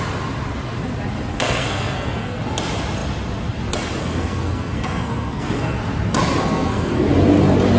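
Badminton racket strikes on a shuttlecock: four sharp hits, three about a second apart and a fourth after a longer pause.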